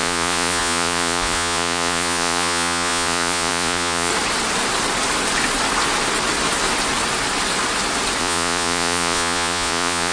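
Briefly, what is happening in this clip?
Steady rain falling, an even, unbroken hiss of many drops.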